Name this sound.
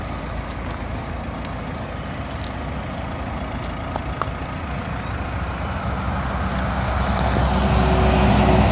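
vehicle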